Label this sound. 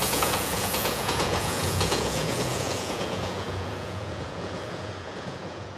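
train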